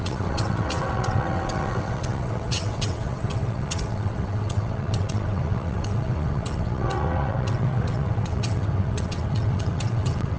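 Distant approaching train: a faint steady low rumble, with the locomotive's multi-note air horn sounding about half a second in and again near the middle-to-late part. A steady run of sharp high clicks sounds throughout.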